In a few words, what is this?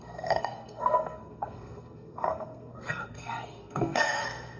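spatula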